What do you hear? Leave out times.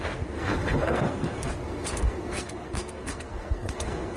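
Grooming shears snipping through a schnauzer's facial hair in irregular runs of quick, crisp clicks, over a faint steady hum.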